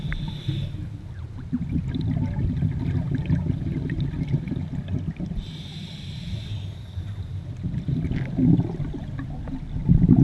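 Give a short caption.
Scuba diver breathing through a regulator underwater.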